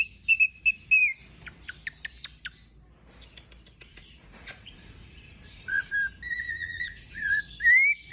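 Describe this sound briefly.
Cockatiel singing: long runs of short whistled notes, some held level and some sliding up or down, grouped into phrases with a few brief pauses.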